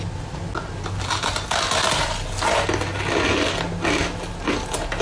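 Close-up chewing of a mouthful of powdery crushed frozen ice: rapid crisp crunching and crackling, loudest in a burst about one and a half seconds in.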